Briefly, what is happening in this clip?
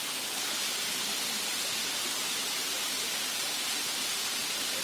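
A 32-metre waterfall, its water spilling in thin streams down a steep rock face and splashing, making a steady rushing hiss.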